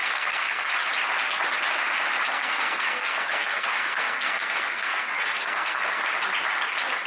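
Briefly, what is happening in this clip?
Audience applause, breaking out suddenly and going on steadily as a dense crackle of many hands clapping.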